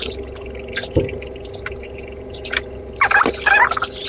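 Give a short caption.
Sewing machine stitching through leather and lining in three short runs.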